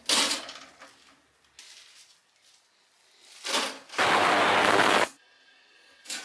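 Metal parts being put into the liquid-filled tank of an ultrasonic cleaner: sharp knocks and splashes, a loud rush of noise lasting about a second past the middle, and a last knock near the end as the stainless lid goes on.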